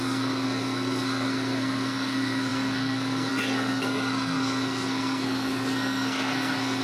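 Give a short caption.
Fire appliance's diesel engine running steadily at a constant hum, as when it powers the turntable ladder's hydraulics.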